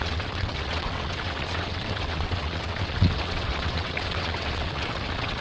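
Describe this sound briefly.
Steady rain falling on the boat.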